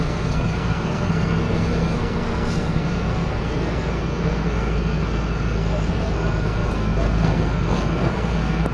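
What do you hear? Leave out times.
City bus riding along, heard from inside the cabin: steady engine rumble and road noise.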